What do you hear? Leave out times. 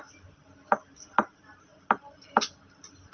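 Close-up eating sounds: a person chewing rice and pork, with about five sharp smacking clicks from the lips and mouth at uneven intervals.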